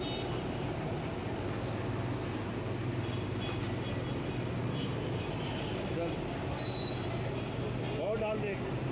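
Steady roadside noise: a continuous low rumble with hiss, unchanging in level, and a man's voice briefly near the end.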